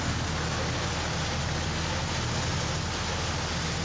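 Sightseeing cruise boat under way: a steady low engine drone under a loud, even rush of wind and water noise.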